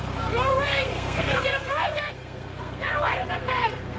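Several people talking and calling out over a backhoe's diesel engine idling steadily underneath.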